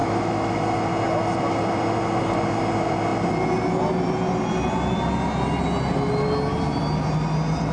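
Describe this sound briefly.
A Fokker 100's rear-mounted Rolls-Royce Tay turbofans heard from inside the cabin, spooling up to take-off thrust.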